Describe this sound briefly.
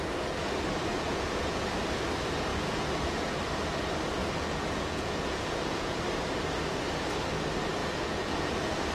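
Loud, steady rushing noise of hurricane wind and driving rain, turning into the roar of heavy storm surf breaking on the beach.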